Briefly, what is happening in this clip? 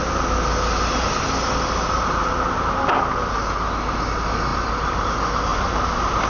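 Volvo EC210DL excavator's diesel engine running steadily under working load with a steady high whine.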